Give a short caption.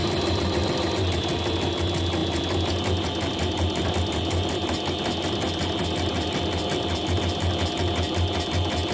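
Yoko portable computerised embroidery machine stitching a design, its needle running in rapid, even strokes over a steady motor hum. It is a test stitch after repair of a 'system self check failed' fault, and the machine runs normally.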